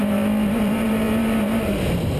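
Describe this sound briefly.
Rally car's engine under hard load while racing on a dirt track, held at high revs along the straight.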